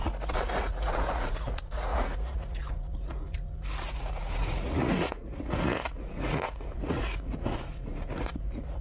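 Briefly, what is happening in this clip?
Crushed ice being bitten and chewed in the mouth.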